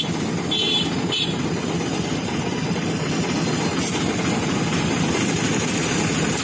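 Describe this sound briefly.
Vehicle engine idling steadily with a low, even hum.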